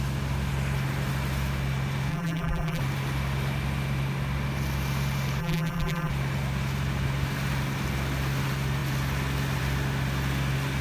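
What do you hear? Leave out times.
Motorboat engine running at a constant speed with a steady low drone, over the rush of wind and water.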